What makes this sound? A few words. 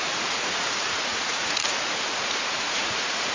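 ambience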